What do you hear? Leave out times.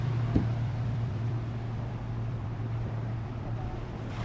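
A motor running steadily with a low hum.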